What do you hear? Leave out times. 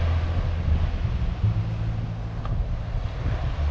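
Wind buffeting the microphone in heavy, uneven gusts of rumble, over the steady wash of surf breaking on a sandy beach.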